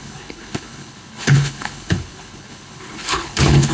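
Handling noise from paper and unboxed items: a few brief rustles and knocks as a printed flyer and posters are shuffled and laid down, a single one about one and a half seconds in and a louder cluster near the end.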